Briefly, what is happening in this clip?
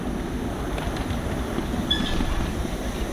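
A 10¼-inch gauge 4-4-2 miniature steam locomotive running along its track: a steady low rumble with faint clicking from the wheels on the rails.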